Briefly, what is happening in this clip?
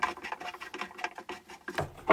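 Plastic cover being fitted onto a switch enclosure and its screws driven in with a hand screwdriver: irregular scratchy clicks and rattles.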